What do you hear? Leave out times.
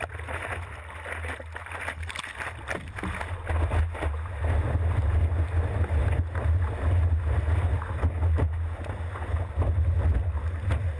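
Loud rush of water and wind against a GoPro mounted on the nose of a stand-up paddleboard as it is paddled and surfed through breaking waves, with a heavy low rumble of buffeting.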